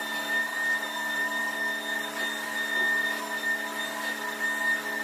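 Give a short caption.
Carpet-cleaning machine running steadily with a high, unchanging whine over a rushing hiss, its loudness rising and falling a little.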